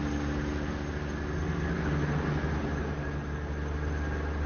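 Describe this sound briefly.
Diesel semi-truck engine cruising at highway speed, a loud, steady low drone mixed with tyre and road noise.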